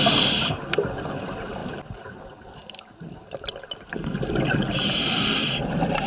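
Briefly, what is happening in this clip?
Scuba diver breathing underwater through a regulator.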